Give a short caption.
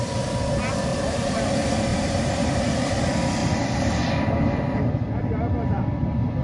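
Private jet's turbine running at idle on the apron: a steady loud rush with a thin high whine held on one pitch.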